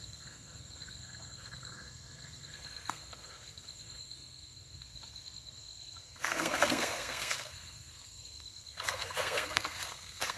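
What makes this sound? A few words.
water splash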